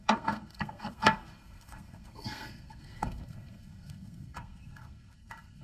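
A wrench clinking against a nut and the steel steering linkage under a riding lawnmower: several sharp metallic clicks in the first second and a half, a brief rustle, then scattered lighter taps.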